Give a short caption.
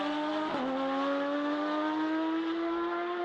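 Porsche 991.2 RSR race car's mid-mounted 4.0-litre flat-six with an open exhaust, running hard.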